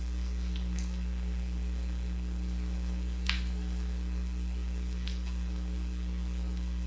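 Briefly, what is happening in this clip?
Steady electrical mains hum in the recording, with a few faint, scattered clicks of a plastic fork working food on a plate.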